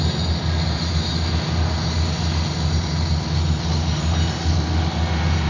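Diesel engine of a GP89 track-laying gantry crane running steadily, a low, pulsing hum.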